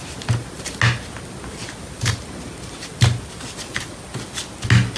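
Hands coating raw chicken drumsticks in a dry mix of flour and ground spices in a baking tray: faint, short pats and rustles, about six of them spread unevenly, the strongest about half a second in and near the end.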